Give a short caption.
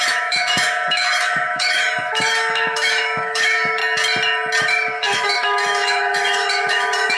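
Many hanging temple bells rung by hand together for the evening aarti.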